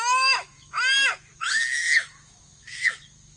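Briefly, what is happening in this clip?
A toddler's short, high-pitched cries.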